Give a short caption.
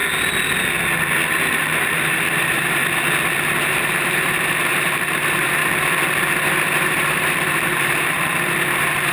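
Quadcopter's electric motors and propellers buzzing steadily in flight, heard from the camera mounted on its frame.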